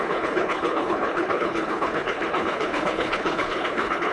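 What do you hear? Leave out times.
Narrow-gauge steam locomotive approaching with a fast, steady chuff of exhaust that grows louder as it comes closer.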